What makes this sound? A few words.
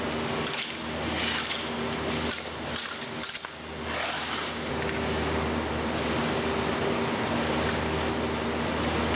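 ventilation machinery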